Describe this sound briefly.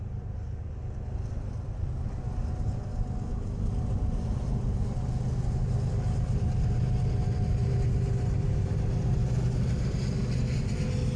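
Vehicle passing close by.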